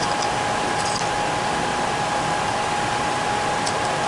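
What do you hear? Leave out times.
A few sharp, irregular clicks and taps of jigsaw puzzle pieces being handled and set into place.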